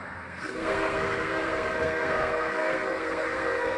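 Whistle of a C57 steam locomotive blown in one long blast starting just under a second in: a steady chord of several tones over a hiss, held for more than three seconds.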